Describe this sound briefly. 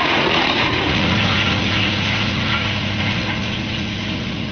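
Wood chipper running and chewing through branch wood: a dense grinding, crackling noise over a steady machine hum.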